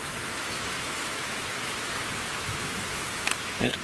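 Big River in flood rushing past a bridge and a half-submerged tree: a steady, even hiss of fast-moving water.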